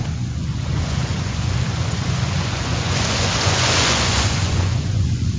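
Small waves breaking and washing up a sandy beach, the hiss of one wash swelling to its loudest about three and a half seconds in and then fading. Wind rumbles steadily on the microphone underneath.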